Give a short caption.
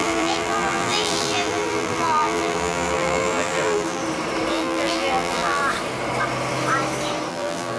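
Alexander Dennis Enviro400 double-decker bus heard from inside the passenger saloon while driving in town traffic.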